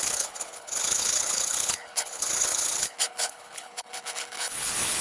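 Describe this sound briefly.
Short, intermittent scratchy bursts.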